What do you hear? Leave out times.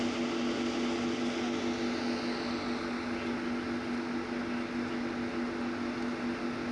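Steady mechanical hum made of a few low held tones.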